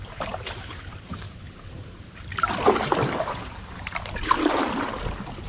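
Paddle strokes swishing through calm river water as a canoe is paddled along, one stroke about every two seconds.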